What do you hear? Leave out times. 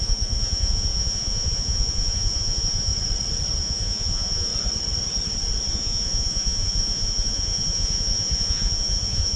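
Steady, high-pitched insect drone over a low outdoor rumble.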